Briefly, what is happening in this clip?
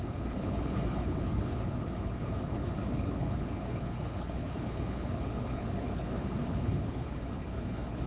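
Steady road and engine noise heard inside a moving car's cabin at highway speed: a low rumble of tyres and engine with wind.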